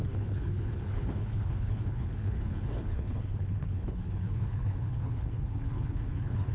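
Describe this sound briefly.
Mazda MX-5's four-cylinder engine heard from inside the cabin under hard track driving, its note repeatedly climbing in pitch as it revs up through the gears over a heavy road and wind rumble.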